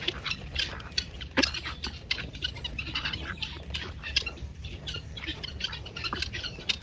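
Ducks and helmeted guineafowl pecking and dabbling at feed scattered on the ground: a dense, irregular patter of quick clicks from their bills striking the dirt, with a few brief bird calls.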